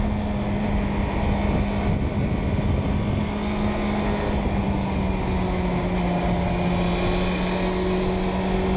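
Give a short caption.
Suzuki Bandit 600's inline-four engine pulling on the road, with heavy wind noise on the microphone.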